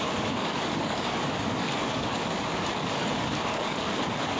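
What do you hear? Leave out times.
Heavy thunderstorm rain pouring down steadily and splashing on the ground.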